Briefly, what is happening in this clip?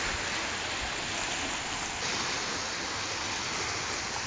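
Small waves breaking and washing up a sandy beach.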